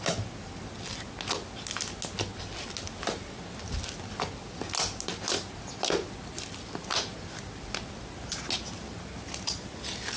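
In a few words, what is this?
slime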